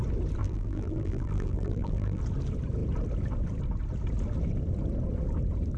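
Water rushing past a kayak's hull as it floats through a riffle on a river: a steady low rush with a few small splashes and ticks.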